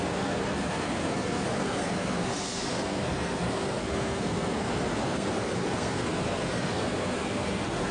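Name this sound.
machinery noise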